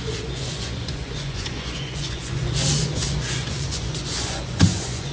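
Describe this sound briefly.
A sheet of A4 paper rustling and sliding against a wooden tabletop as it is folded and its tips are lined up.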